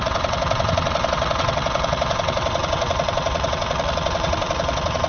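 Royal Enfield single-cylinder motorcycle engine idling steadily, its exhaust beating fast and evenly.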